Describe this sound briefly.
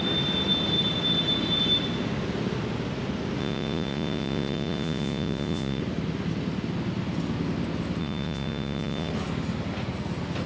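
Steady city street traffic noise, the rumble of motorbikes and cars running by close at hand.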